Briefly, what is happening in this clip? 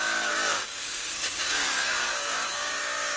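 Handheld electric polisher running against the bare metal panels of a trailer.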